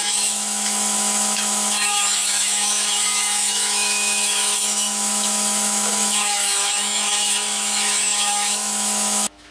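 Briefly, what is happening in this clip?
A table-mounted slotting cutter spinning and cutting a groove along the edge of an oak board, a steady machine hum under the noise of the cutting.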